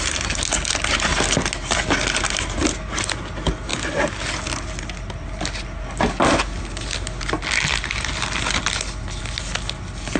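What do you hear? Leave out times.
A trading-card pack wrapper being torn open and crinkled in the hands.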